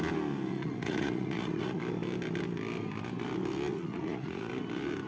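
Dirt bike engine revving up and down unevenly while the bike is bogged in deep mud, the revs rising and falling as it struggles for grip.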